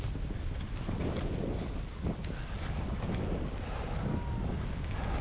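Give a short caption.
Wind buffeting the camera microphone while skiing fast downhill.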